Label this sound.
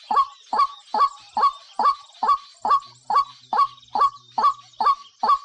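bird call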